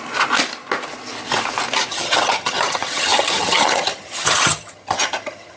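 Cardboard product box being opened and its packaging handled: irregular sharp clicks and taps mixed with rustling as the contents are taken out and set down.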